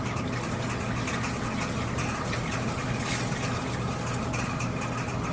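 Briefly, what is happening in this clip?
A machine running with a steady low hum.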